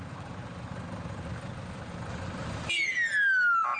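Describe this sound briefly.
Fire service vehicles' sirens on a blue-light turnout: a slow rising-and-falling wail over engine and traffic rumble.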